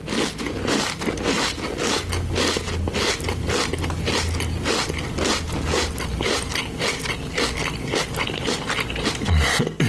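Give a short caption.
Close-miked crunching of ridged potato chips. Dense, loud crunching of bites comes first.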